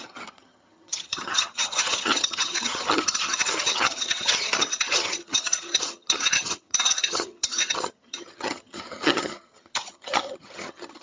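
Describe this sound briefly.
Ice being crunched and chewed close to the microphone, with a metal spoon clinking and scraping in a bowl of ice. After a short lull early on.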